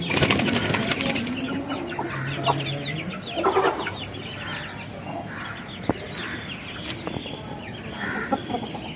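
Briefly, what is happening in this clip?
Aseel chickens in a yard, with scattered clucks and chirping.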